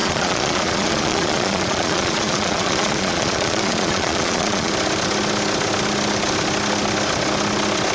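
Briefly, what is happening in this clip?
Helicopter engine and rotor running steadily in flight, heard from on board.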